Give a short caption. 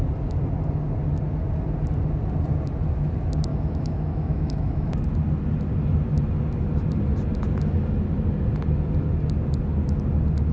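Steady road noise inside a moving car's cabin: a constant low rumble of engine and tyres on asphalt.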